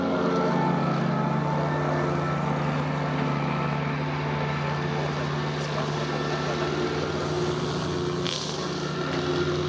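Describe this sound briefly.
A steady engine hum that holds one pitch throughout.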